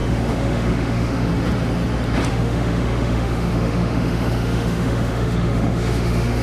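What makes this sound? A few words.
electric train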